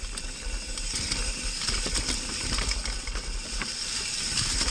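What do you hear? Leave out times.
Wind buffeting the action camera's microphone and tyres rumbling over a dirt trail as a Cannondale hardtail mountain bike descends at speed.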